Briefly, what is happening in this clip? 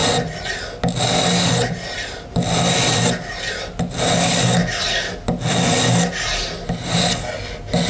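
A rotary tool's abrasive cut-off wheel runs with a steady high whine as it cuts through a thin metal pin.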